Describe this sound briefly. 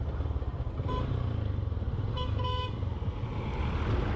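Motorcycle engine running steadily under way.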